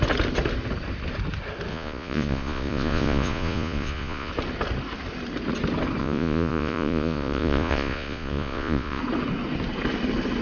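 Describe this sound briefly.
Mountain bike running down a dirt trail: wind buffeting the action camera's microphone, tyres rolling over dirt and stones, and the bike rattling with many small clicks over the bumps.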